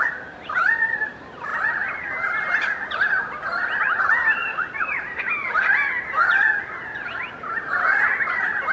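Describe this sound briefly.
A large flock of currawongs calling over one another: a continuous chorus of many overlapping calls that glide up and down in pitch.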